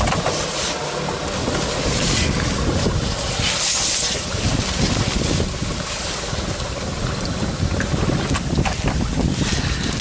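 Steady wind rumble on the microphone, with water splashing and brief knocks as a big fish is netted beside an aluminium boat and lifted aboard in a landing net.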